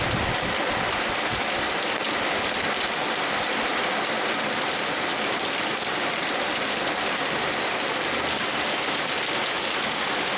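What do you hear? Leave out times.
Torrential rain pouring down steadily, with scattered sharp drip ticks and a low rumble of distant thunder in the background.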